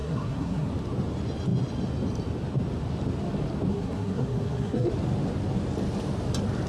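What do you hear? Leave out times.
Steady low rumbling background noise of a large open-air gathering.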